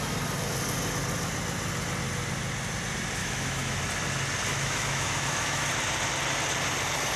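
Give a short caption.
Heavy diesel trucks in a convoy passing one after another, their engines a steady low rumble with road noise over it.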